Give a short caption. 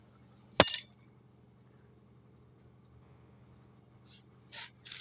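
Crickets trilling steadily at a high pitch, with sharp snips of bonsai cutters on small branches.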